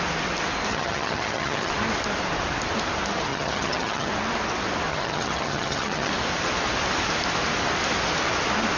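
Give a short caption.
Steady rain falling, an even unbroken hiss with scattered small drop ticks.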